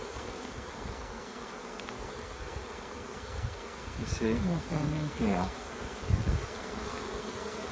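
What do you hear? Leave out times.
Honeybee swarm buzzing, a steady dense hum from many bees as the cluster is scooped by hand and moved into a hive.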